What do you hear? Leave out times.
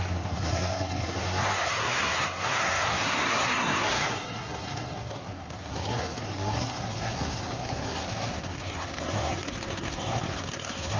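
Wheelstander drag cars' big engines running at low speed as the cars roll past.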